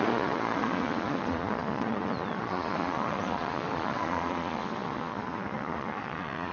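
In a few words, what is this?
train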